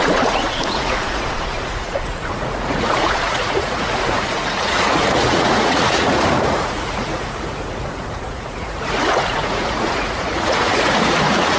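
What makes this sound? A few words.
ocean waves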